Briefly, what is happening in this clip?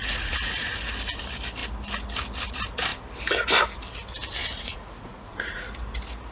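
Rapid scrubbing and rubbing as old thermal paste is cleaned off a laptop's CPU and GPU with alcohol.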